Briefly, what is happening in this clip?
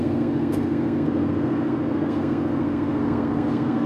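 A steady machinery drone, engine-like, with several low tones held throughout.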